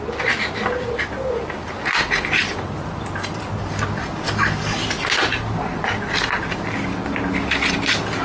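Scissors snipping short cuts into a sheet of printer paper: several separate sharp snips, the loudest about two and five seconds in.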